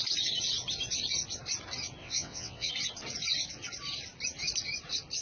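A flock of small parrots in a colony aviary chirping and chattering continuously, with many high-pitched calls overlapping.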